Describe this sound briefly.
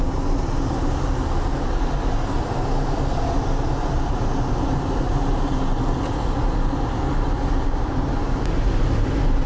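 A car driving in the rain, with a steady rumble of engine and tyres on the wet road.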